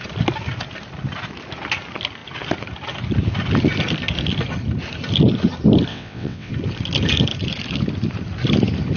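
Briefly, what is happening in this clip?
A bicycle rattling and clicking as it rides over a rough, stony dirt track, its tyres crunching on the gravel. The clatter is uneven.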